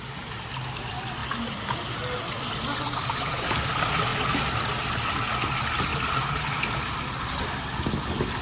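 Swimming-pool water trickling and lapping steadily as a child moves through it on an inflatable dolphin float.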